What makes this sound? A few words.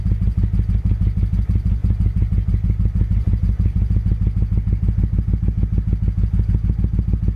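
motorcycle engine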